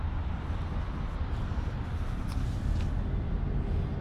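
A steady low rumble of outdoor background noise with no distinct events.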